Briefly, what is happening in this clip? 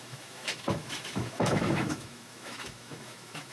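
A scattering of short knocks and clicks, as of things being handled and set down.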